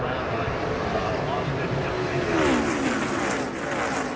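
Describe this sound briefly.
NASCAR stock cars' V8 engines running in a pack at speed, several dropping in pitch as they pass.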